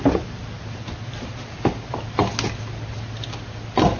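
Several faint, short knocks and clicks of metal engine parts being handled as a cylinder is worked down over the piston and rings, the loudest pair about three and a half seconds in, over a faint low hum.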